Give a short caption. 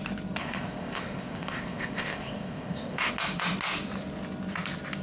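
Handling noise from a WE Glock-style gas blowback airsoft pistol with a metal slide: light scrapes and small clicks.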